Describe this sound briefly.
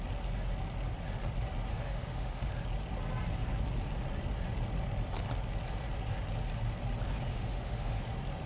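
Wind rushing over the camera microphone and the Cervélo Caledonia road bike's tyres rolling on asphalt at a steady cruise, with scattered sharp clicks from bumps in the road.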